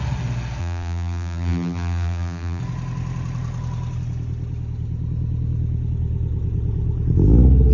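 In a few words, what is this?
car engine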